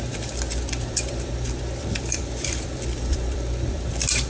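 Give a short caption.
Crushed and shaved ice crunching and crackling as bare hands press powdery ice balls into it in a metal bowl: irregular handling noise, busiest through the first two-thirds.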